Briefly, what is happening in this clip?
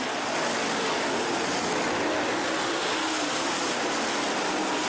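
A pack of dirt late model race cars running at racing speed, their V8 engines blending into one loud, steady drone that wavers slightly in pitch as the cars circle the track.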